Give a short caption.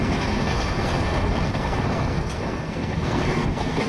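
Express passenger train running, heard from on board: a steady rumble with wheels clattering over the rail joints.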